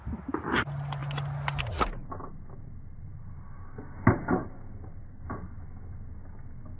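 Plastic pump-action toy water gun being pumped: a few muffled plastic clacks, the loudest about four seconds in. Before that, a low hum drops in pitch and dies away about one and a half seconds in.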